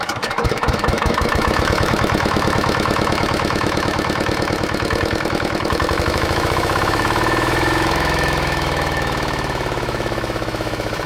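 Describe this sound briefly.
Single-cylinder diesel engine of a walk-behind tractor, just started and running after repair.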